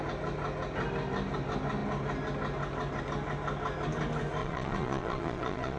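Water tanker truck's engine idling steadily while the truck feeds water through a hose.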